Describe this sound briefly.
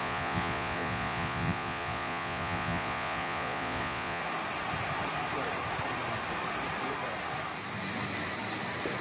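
Steam hissing steadily from standing industrial steam tank locomotives, a loud, high hiss.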